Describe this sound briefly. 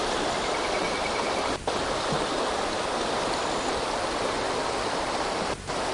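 Creek water flowing steadily after a flood, an even rushing sound with two brief dips.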